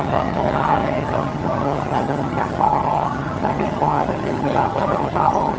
林口老街市場 - 菜販叫賣聲
臺灣